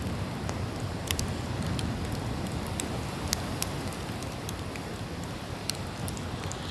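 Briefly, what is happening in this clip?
Wood campfire crackling.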